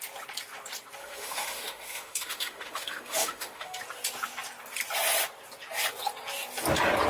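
Mouth eating sounds of saucy tteokbokki, wet chewing, with light clicks of metal chopsticks and a fork against the pan. About six and a half seconds in, a louder steady rushing noise with a low hum suddenly takes over.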